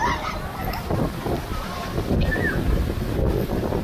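Gusty wind rumbling on the microphone, with stronger gusts about two and three seconds in.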